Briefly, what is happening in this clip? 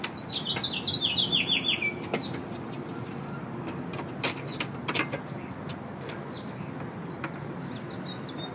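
Light, scattered metallic clicks of a hex key turning cap screws into a steel motorcycle cargo rack.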